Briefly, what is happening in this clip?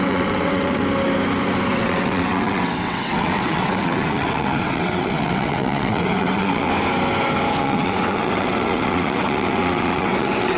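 Volvo EC460BLC hydraulic excavator's diesel engine running steadily under working load as the boom, arm and bucket are moved, its note wavering up and down.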